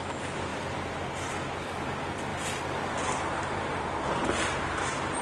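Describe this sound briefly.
Diesel engine of road-repair machinery running steadily at the asphalt patching site.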